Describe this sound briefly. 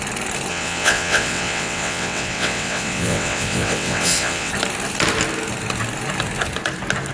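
Bicycle rolling slowly on a concrete floor.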